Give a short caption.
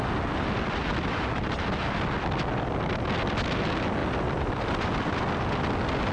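Steady wind rush on the microphone of a motorcycle at road speed, with the bike's engine and road noise blended underneath.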